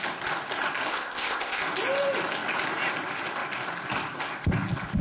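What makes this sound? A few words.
applause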